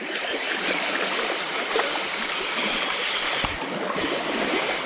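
Steady rush of river water running through rapids, with one sharp click about three and a half seconds in.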